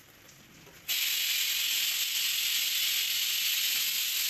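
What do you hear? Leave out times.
Beef chicharon deep-frying in a pan of oil: a low sizzle with scattered sharp pops and crackles.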